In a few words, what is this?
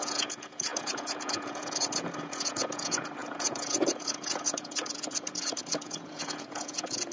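vegetable peeler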